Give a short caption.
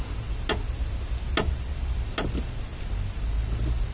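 2005 Honda Civic clutch pedal clicking as it is pressed and let up.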